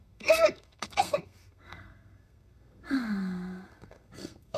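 A person's voice making a few short, breathy vocal sounds, then a longer sigh that falls in pitch about three seconds in.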